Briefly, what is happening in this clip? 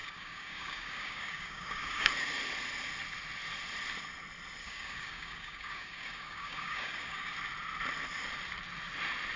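Hiss and scrape of snow under a rider sliding and carving down a groomed slope, rising and falling with each turn, with some wind on the camera's microphone.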